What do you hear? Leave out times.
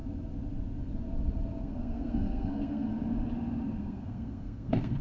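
Steady low rumble with a faint, even hum.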